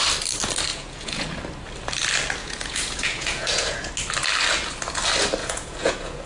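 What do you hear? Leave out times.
Close-miked eating of spicy duck with rice and raw lettuce.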